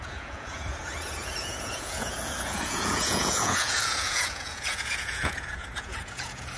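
Arrma Kraton RC truck with a brushless motor driving over loose dirt: a steady hiss of motor and tyres, with a single sharp knock about five seconds in.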